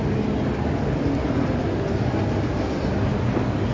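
Indoor shopping mall ambience: a steady low rumble with indistinct murmur echoing through a large multi-storey atrium, and a single faint click near the end.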